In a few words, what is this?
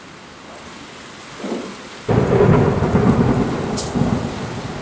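thunder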